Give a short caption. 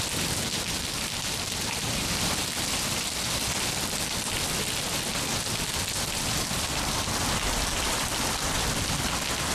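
Heavy rain pouring onto gravel and pavement in a steady hiss.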